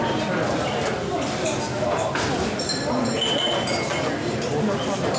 Restaurant Lightly Busy